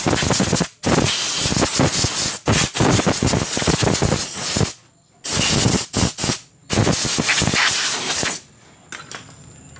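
Water spray hissing onto a motorcycle's front disc-brake caliper in several bursts of one to four seconds, rinsing off spilled brake fluid so it does not strip the caliper's paint.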